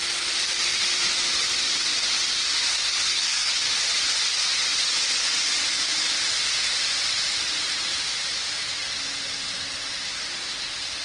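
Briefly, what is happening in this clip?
N gauge model of a 115 series electric train running along the track.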